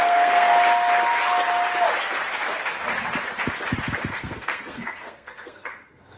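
Audience applauding, thinning to a few scattered claps and dying away about six seconds in.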